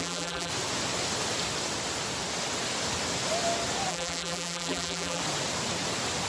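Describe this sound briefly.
Loud, steady rush of a waterfall's white-water cascade pouring over and around rocks, with a few brief faint voices.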